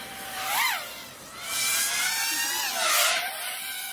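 FPV quadcopter's motors whining as it flies. The pitch climbs sharply and drops about a second in, rises again and holds, then falls, with a loud rush of air noise about three seconds in.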